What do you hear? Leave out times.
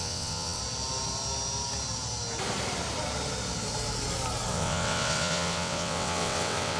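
Off-road 4x4 engine running under load on a rocky track.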